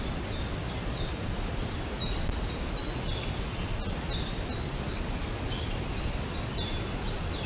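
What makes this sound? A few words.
songbird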